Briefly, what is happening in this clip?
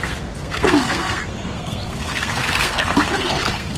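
A long pole plunged and stirred in shallow, muddy canal water.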